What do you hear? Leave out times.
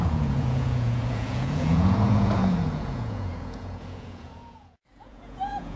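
Bentley Continental Supersports' twin-turbo W12 engine accelerating, its note climbing and dropping several times.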